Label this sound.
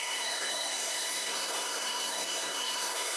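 electric pump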